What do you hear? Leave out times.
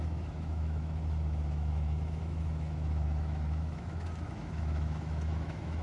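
Small tracked rice combine harvester's engine running steadily under load as it cuts and threshes rice, a constant low hum with mechanical clatter above it.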